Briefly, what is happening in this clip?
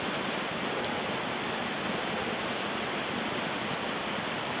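Steady, even hiss with no distinct sounds in it.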